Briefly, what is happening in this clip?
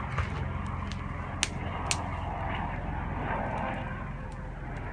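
Wood campfire crackling in a fire pit.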